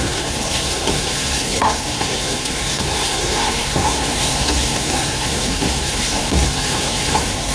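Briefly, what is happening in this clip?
Onions and meat sizzling as they sauté in a wok, with a spatula stirring and knocking against the pan now and then.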